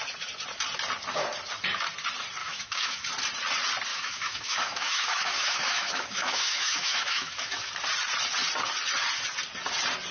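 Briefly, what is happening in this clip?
Coarse salt crystals grinding as hands scrub a murrel (snakehead) fish's skin against an aluminium basin, in rapid repeated rubbing strokes that come and go in waves, a scouring that strips the slime from the skin.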